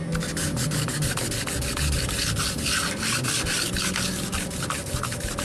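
Abrasive pad rubbed rapidly back and forth over the metal rails of a hand-built model railroad turnout, a quick run of scratchy strokes starting about half a second in.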